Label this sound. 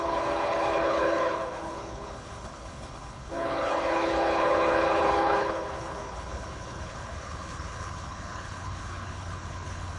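train horn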